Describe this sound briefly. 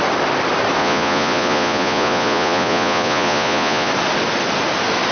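Whitewater of a mountain stream cascading over boulders, a steady rushing noise.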